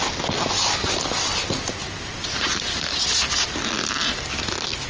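Bicycle tyre being worked back onto its rim by hand: faint rubbing and scraping of rubber against the rim, with scattered light clicks.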